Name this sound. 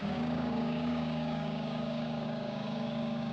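truck engine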